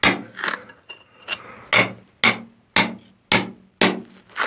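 Hand hammer striking a chisel held against brittle, decomposing bedrock to break off a sample. About ten sharp blows come at roughly two a second, a few lighter ones near the start and then a steady run.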